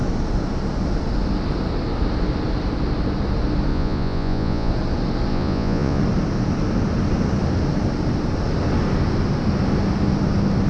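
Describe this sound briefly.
Steady industrial machinery noise of a factory floor: an even rushing hiss with a low hum under it.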